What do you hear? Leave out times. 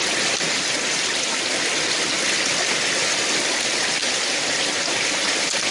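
Steady rushing and trickling of a nearby stream, with a dozen or so brief sharp clicks scattered through it.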